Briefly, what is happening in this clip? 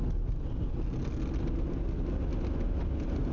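Steady, loud low rumble of road and engine noise inside a moving car.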